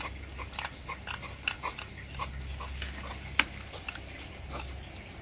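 Hedgehog eating from a bowl at close range: faint, irregular chewing with small sharp clicks, one louder click about three and a half seconds in.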